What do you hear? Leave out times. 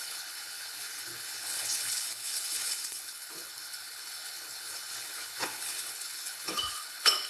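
Chapati sizzling in oil in a frying pan, with a metal spoon scraping and tapping against the pan now and then.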